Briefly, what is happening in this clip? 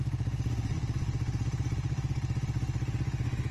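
Ducati Panigale 1299S's 1285 cc Superquadro L-twin idling steadily just after a cold start, breathing through a full-system Akrapovič exhaust. The STM dry slipper clutch adds a rattle as it spins in its open cover.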